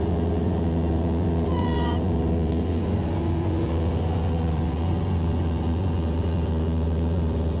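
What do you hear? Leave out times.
Cessna 172's four-cylinder piston engine and propeller droning steadily at climb power, heard inside the cabin. The pitch holds steady.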